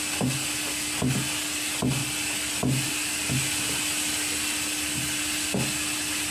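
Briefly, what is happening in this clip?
A stirring utensil knocking and scraping against a plastic bowl as slime is mixed.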